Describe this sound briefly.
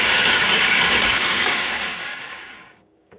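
Cuisinart food processor: plastic clicks and knocks as the lid and pusher are fitted.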